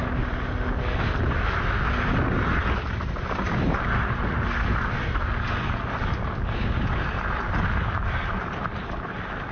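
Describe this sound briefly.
Mountain bike on 29 x 3 plus-size tyres ridden over a rocky dirt trail: wind rumbling on the ride-mounted microphone, with the tyres rolling and many short clicks and rattles as the bike goes over rough ground.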